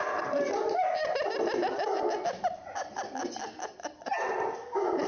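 A shepherd-mix dog whining and yipping excitedly while being greeted and petted, mixed with a woman laughing.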